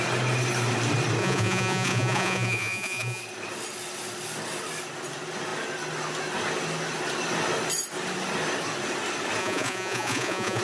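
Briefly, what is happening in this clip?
Heavy belt-driven lathe and workshop machinery running with a steady mechanical noise, with a few sharp metallic knocks as a large crankshaft is set up on it.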